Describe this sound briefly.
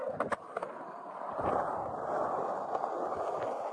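Skateboard wheels rolling on smooth concrete, the roar swelling and fading as the board carves through the bowl and transitions. Several sharp clacks of the board cut through it at points.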